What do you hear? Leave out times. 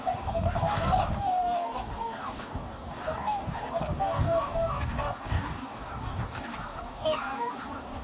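A mixed flock of greater white-fronted geese and Aleutian cackling geese calling continually in many overlapping honks.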